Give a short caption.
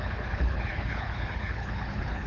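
Truck-mounted mobile crane's diesel engine running steadily under load while it hoists a commercial HVAC unit.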